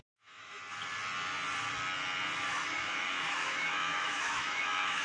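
Kemei 2600 cordless hair clipper running steadily with an even buzz as it cuts hair. The buzz comes in about half a second in, after a brief break.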